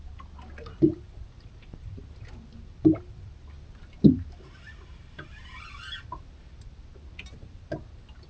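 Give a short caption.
Water slapping against the hull of a small open boat.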